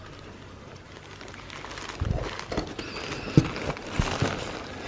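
Plastic bags of polystyrene foam beads being handled and shifted in a cardboard box: crinkling and irregular soft knocks starting about two seconds in, with one sharper knock midway.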